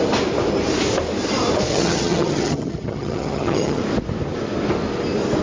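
1974 O&K escalator running, its steps and chain giving a steady rumble with irregular clacks and squeaks.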